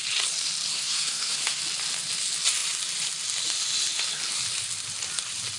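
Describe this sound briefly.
Zucchini slices and garlic sizzling in hot oil in a black frying pan, a steady frying hiss with a few light clicks and pops as pieces are pressed down and shrimp are dropped in.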